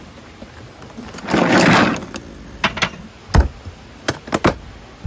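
Pelican 30-quart hard cooler being opened and shut: its latches clacking, a loud scraping rustle about two seconds in, then a run of sharp knocks with one heavy thump of the lid a little after three and a half seconds.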